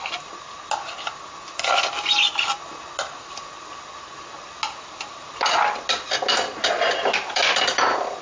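A metal knife scraping and clicking against the inside of a small tin can as tomato paste is dug out into a steel pot, with a run of louder metal clinks and scrapes in the second half.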